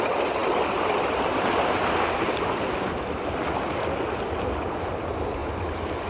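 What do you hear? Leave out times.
Water rushing down a water slide around a rider sliding feet first: a steady rushing hiss.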